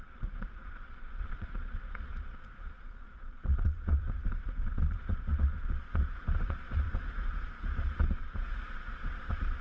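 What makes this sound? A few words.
wind noise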